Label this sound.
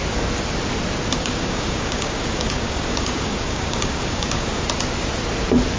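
computer mouse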